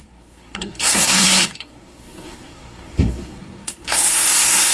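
Cordless drill/driver spinning a socket in short bursts as it tightens the bridge rectifier's mounting screws in an alternator housing. One short burst comes about a second in and a longer one near the end, with a knock between them.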